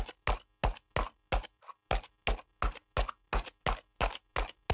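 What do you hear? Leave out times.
Horse's hooves trotting on concrete: a steady, even rhythm of sharp hoofbeats.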